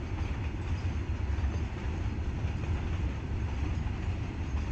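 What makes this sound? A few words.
freight train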